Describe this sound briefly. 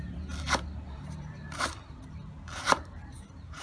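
Knife cutting lemongrass stalks and a cleaver chopping herbs and garlic on a wooden chopping block: irregular sharp knocks.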